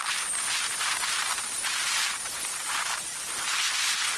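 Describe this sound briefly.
Corded handheld electric power tool running over the surface of a weathered timber beam: a thin, high motor whine over a rasping hiss that swells and eases as the tool is worked along the wood.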